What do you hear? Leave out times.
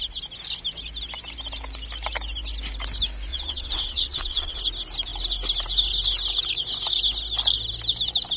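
Many young chicks peeping continuously in a dense, high chorus, with a hen clucking now and then.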